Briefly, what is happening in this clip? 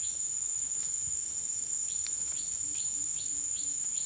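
Forest insect chorus: a steady high-pitched drone.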